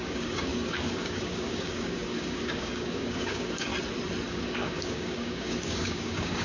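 Scattered light clicks and scrapes from a gloved hand turning a spin-on oil filter cartridge, over a steady low hum.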